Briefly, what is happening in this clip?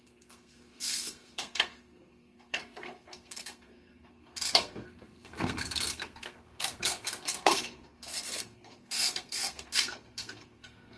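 Ratchet wrench clicking in several runs of fast, even clicks, with short pauses between runs, over a faint steady hum.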